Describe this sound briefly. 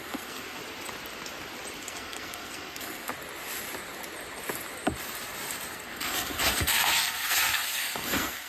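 Steady rain patter.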